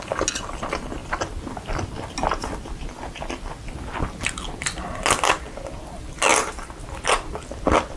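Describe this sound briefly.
Close-miked biting and chewing of a plump sausage: a dense run of irregular wet mouth clicks and crunches.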